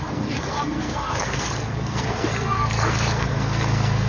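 Honda ATV engine running in river water, with water splashing around it; a steady low engine drone grows stronger in the second half. Shouting voices call out over it.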